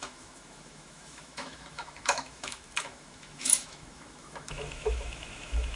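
Plastic LEGO bricks clicking as hands fit pieces together, a few separate sharp clicks. From about four and a half seconds in come heavier low thumps and rubbing against the tabletop as a hand sorts through the loose pieces, with a faint fast ticking.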